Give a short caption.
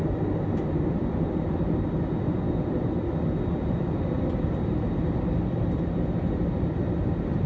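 Steady cabin noise of an Airbus A320 in flight, heard from a window seat over the wing while descending toward landing: the jet engines' drone and rushing airflow, with a faint steady high whine over it.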